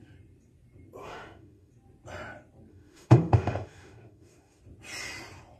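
Heavy exercise breathing, with hard exhales about one, two and five seconds in. About three seconds in, a dumbbell set down on a rubber gym mat lands with a loud thunk and knocks once more as it settles.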